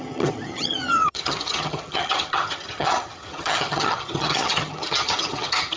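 A cat gives one meow that falls in pitch, about a second in. Then come several seconds of irregular knocks and clatters as a cat squeezes through a plastic cat-flap door, the flap rattling against its frame.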